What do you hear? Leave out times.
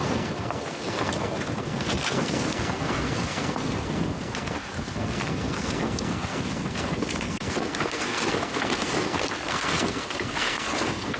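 Wind buffeting the microphone over the rush and slap of choppy water along the hull of a small outrigger sailing boat under way, with many short crackling gusts and splashes.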